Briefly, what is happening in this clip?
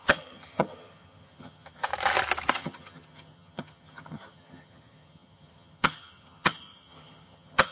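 Hatchet chopping and splitting blocks of western red cedar.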